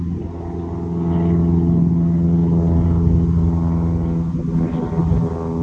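An engine running steadily with a low, even hum, growing louder about one and a half seconds in and then holding.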